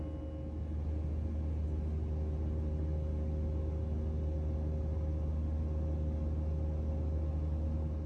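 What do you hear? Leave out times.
Boeing 737-400 cabin drone.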